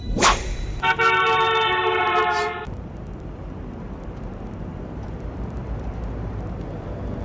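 A car horn sounds one long held blast of steady tones for about two seconds, starting about half a second in, then cuts off to the steady low road and engine noise heard inside a moving car's cabin.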